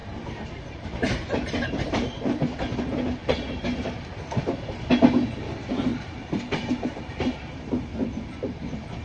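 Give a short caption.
Wheels of an Indian Railways passenger coach clattering over rail joints and points as the train rolls into a station, with a steady rumble and irregular knocks, heard from the coach's open door.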